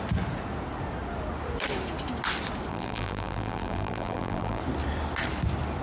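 Baseball bats cracking against pitched balls in batting practice: about five sharp cracks, two close together about one and a half seconds in and two more about five seconds in.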